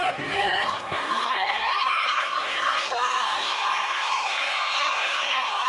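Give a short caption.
Spectators yelling and cheering for distance runners, many voices overlapping.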